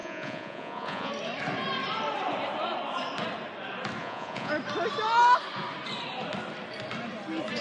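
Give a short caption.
Basketball dribbled on a hardwood gym floor during a game, the bounces echoing in the hall over the steady voices of players and spectators.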